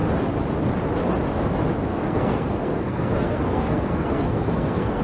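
Steady low rushing noise of a large cavitation water tunnel running, with water flowing through its test section past a hydrofoil.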